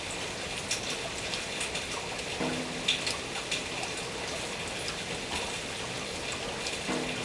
Soundscapes > Nature
Rain drips onto a boiler stereo
Listen to raindrops hitting a boiler from time to time.